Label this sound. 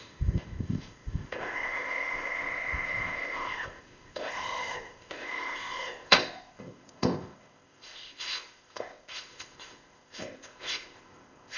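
linear actuator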